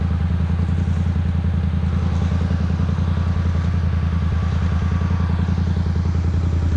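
ATV engine idling steadily and loud, with an even pulse that holds the same pitch throughout.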